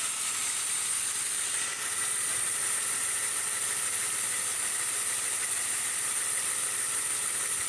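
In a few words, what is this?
car engine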